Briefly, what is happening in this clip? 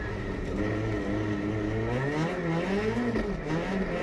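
Peugeot 208 R2 rally car's 1.6-litre four-cylinder engine, heard from inside the cabin, driven hard on a stage. Its pitch climbs and drops over and over as the driver works through the gears and lifts off for corners, with quicker dips and rises in the twisty middle section.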